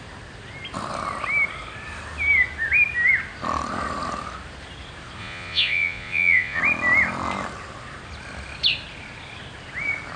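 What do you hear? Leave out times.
Wild forest birds singing.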